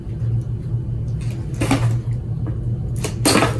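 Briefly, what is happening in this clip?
Scissors and hands freeing a plastic toy from its cardboard packaging: light handling and rustling.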